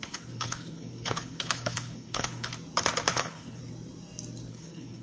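Typing on a computer keyboard: a quick run of key clicks in small clusters as a phone number is entered, stopping about three seconds in. A low steady hum runs underneath.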